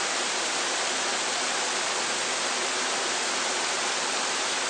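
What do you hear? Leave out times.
Waterfall: a steady, even rush of falling water, unchanging throughout, with its weight in the hiss rather than the low rumble.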